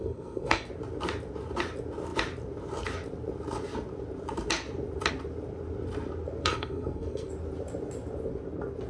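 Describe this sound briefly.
Kitchen knife chopping an onion on a plastic cutting board: irregular sharp taps of the blade on the board.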